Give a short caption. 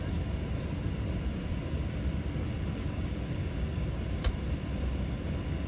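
Steady low cabin noise inside an Airbus A350-1000 airliner: the hum and airflow of the air conditioning while the aircraft is still parked.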